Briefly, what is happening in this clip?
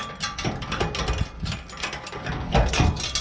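Keys jangling and a padlock and chain rattling and clicking against the metal post of a chain-link gate as it is unlocked and opened. Scattered clicks and knocks come over a steady low rumble.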